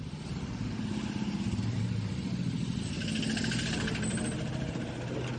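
A motor vehicle engine running close by, a steady low hum that swells in just after the start and holds.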